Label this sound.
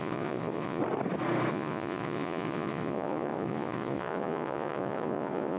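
wind and wheels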